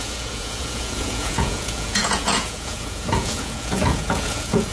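Jasmine rice and garlic sizzling in oil in a stainless steel pot, stirred with a wooden spatula that scrapes through the rice in several short, uneven strokes over a steady frying hiss.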